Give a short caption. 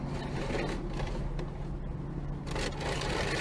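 Traffic passing close by, heard from inside a car that is stopped with its engine idling. The idle is a steady low hum, and three vehicles swell up and fade as they go by.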